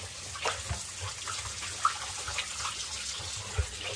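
Kitchen tap running into a plastic bowl in the sink, the water splashing over fish fillets being rubbed by hand under the stream, with a few short knocks.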